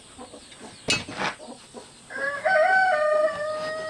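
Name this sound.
rooster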